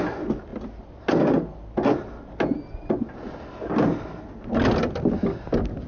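Husqvarna LT130 lawn tractor's controls being worked: a series of about eight short, irregular clunks and rattles, with no engine running.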